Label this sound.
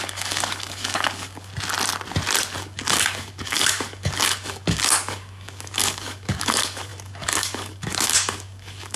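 slime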